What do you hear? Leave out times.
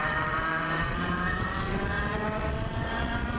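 Ital Sistem SL21 100cc single-cylinder two-stroke kart engine, running through an old TKM exhaust, revving at high speed on track. Its pitch climbs steadily along each straight and drops sharply when the driver lifts off for corners, several times over.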